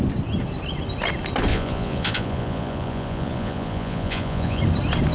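An SUV's rear side door being shut: a light click, then one solid thump about one and a half seconds in, and another latch click shortly after. Faint high chirps are heard in the background.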